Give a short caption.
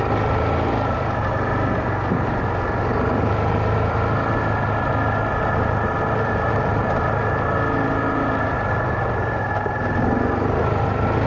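Yamaha Kodiak 450 ATV's single-cylinder engine running steadily while riding.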